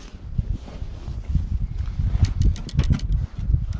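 Close handling noise: rustling, with sharp clicks and knocks as fishing rods are handled around a metal wheelbarrow, over a low rumble on the microphone. A cluster of clicks comes a little past halfway.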